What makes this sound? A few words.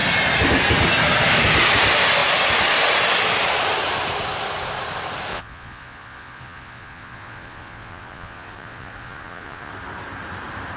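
train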